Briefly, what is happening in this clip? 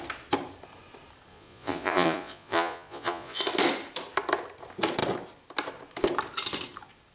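Irregular clicks, knocks and plastic clatter from a screwdriver prying a tightly fitted circuit board out of a CPAP machine's plastic housing.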